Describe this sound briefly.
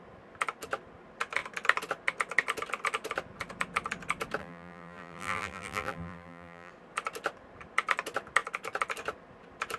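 Typing on a Redragon K555 Indrah mechanical keyboard with off-brand switches.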